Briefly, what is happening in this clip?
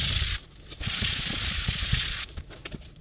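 A sponge dauber rubbing diluted leather dye over vegetable-tanned leather.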